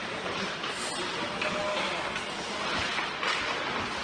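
Ice hockey play in a near-empty rink: skate blades scraping the ice in a steady hiss, with a few sharp clacks of sticks or puck.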